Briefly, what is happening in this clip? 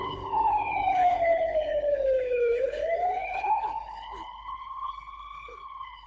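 Emergency vehicle siren in a slow wail.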